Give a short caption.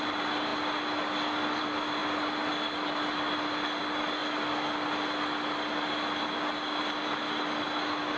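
Steady machinery noise of a glass-bottle loading line feeding a hot water autoclave: a constant hiss with a low steady hum and a high whine.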